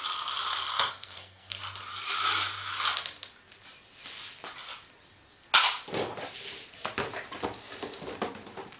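Cardboard and plastic packaging of a boxed Transformers Grimlock toy being handled and opened: rustling, crinkling and small clicks, with one sharp knock about six seconds in. A rushing hiss fills the first three seconds.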